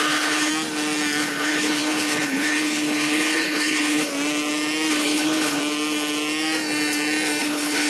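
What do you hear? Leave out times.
Gas brush cutter running at high throttle while trimming grass, a steady high engine note that dips briefly a few times as the cutting head takes load or the throttle is eased.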